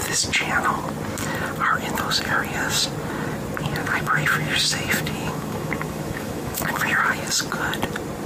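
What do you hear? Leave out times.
A person whispering quietly, with small sharp clicks between the phrases.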